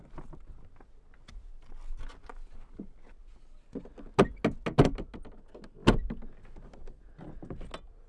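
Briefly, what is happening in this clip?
Hard plastic Pelican cargo case on a roof rack being unlatched, opened, rummaged in and shut: a run of sharp clicks and knocks from the latches, lid and gear inside.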